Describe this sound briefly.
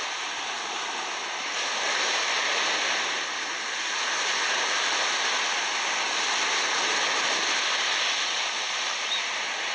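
Small sea waves washing up over coarse sand at the water's edge and draining back.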